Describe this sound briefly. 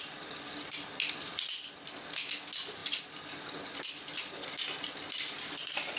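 Balisong (butterfly knife) being flipped in the hand: a fast, uneven run of sharp metallic clicks as the handles swing open and closed around the blade.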